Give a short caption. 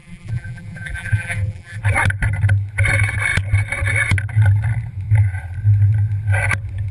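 A boat's motor and propeller heard underwater.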